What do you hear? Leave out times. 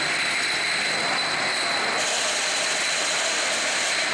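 Steady machine noise from a glass-jar palletizing line: a constant hiss with a high, steady whine.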